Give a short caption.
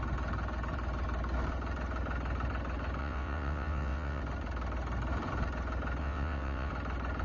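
Engine running steadily at a knocking idle, a tractor-type engine sound.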